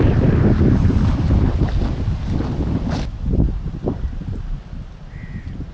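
Wind buffeting the microphone: a gusty low rumble that eases off in the last second or so, with one short click about three seconds in.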